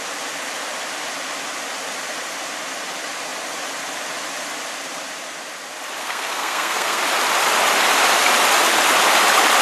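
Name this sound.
stream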